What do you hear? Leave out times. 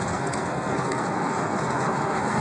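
Transit bus driving at speed, heard from inside the cabin: a steady mix of engine and road noise that holds an even level throughout.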